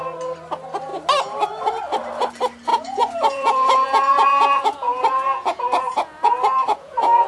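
Chickens clucking: a flock of hens and young chickens giving many short, overlapping calls.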